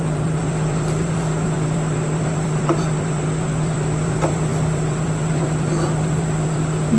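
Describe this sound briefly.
Kitchen knife slicing red chili lengthwise on a plastic cutting board, with a few faint taps of the blade on the board, over a steady low hum and a thin high whine.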